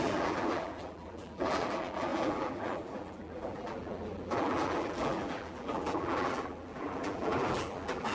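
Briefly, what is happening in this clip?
Hidromek hydraulic excavator with a demolition grapple tearing down a corrugated-iron and brick shed: metal sheeting scraping, crunching and clattering with falling rubble.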